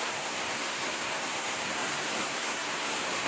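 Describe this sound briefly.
Waterfall pouring down a rock face into a rocky pool: a steady, even rush of falling water that neither swells nor fades.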